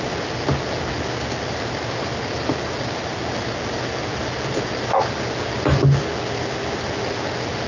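Computer mouse clicks over faint room hiss: a couple of faint clicks, a sharper click about four and a half seconds in, then two quick clicks close together about a second later.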